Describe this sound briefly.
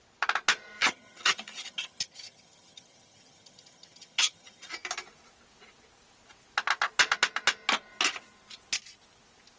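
Steel plate and teeth of a one-man crosscut saw clicking and clinking as the teeth are worked by hand for setting.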